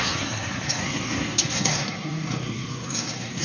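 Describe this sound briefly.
Steel rebar cage being lifted and shifted by hand, its bars giving several sharp metallic clicks, over a small engine running steadily.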